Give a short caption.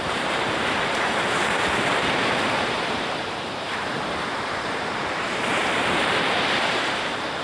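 Atlantic surf breaking on the beach.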